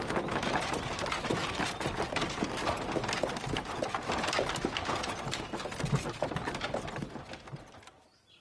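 Horse hooves clopping on a dirt road with a horse-drawn wooden-wheeled carriage rattling and knocking along, an uneven patter of knocks that fades away near the end.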